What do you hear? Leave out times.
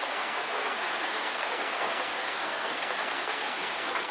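Heavy downpour: torrential rain falling steadily, a dense, even hiss of rain on the ground.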